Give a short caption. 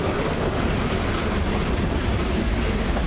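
Freight cars of a long mixed train (autoracks, a centerbeam lumber car, tank cars) rolling past: a steady rumble of steel wheels on the rails.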